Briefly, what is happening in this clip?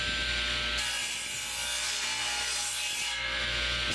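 Table saw running steadily.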